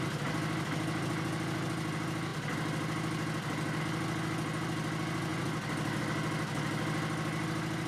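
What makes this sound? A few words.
motorcycle engine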